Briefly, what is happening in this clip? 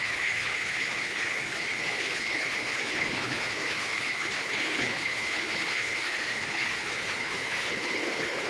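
A car wash's high-pressure wand spraying water onto a car's roof and glass: a steady, loud hiss with a high tone that wavers slightly in pitch.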